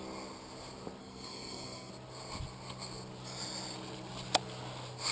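Steady low hum with a few knocks from footsteps on loose rocks, and one sharp click about four seconds in.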